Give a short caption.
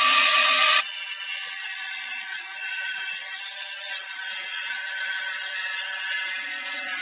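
Benchtop thickness planer running and planing poplar boards, a loud steady mechanical whine.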